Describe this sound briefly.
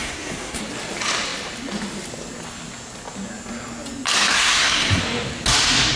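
Hockey pucks and sticks cracking against the rink boards and surface: about six loud, sharp hits spread irregularly, each ringing on in a long echo round the rink, with smaller knocks and taps between them.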